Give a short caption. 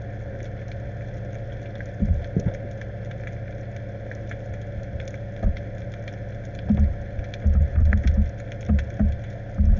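Underwater sound picked up by a camera in a waterproof housing.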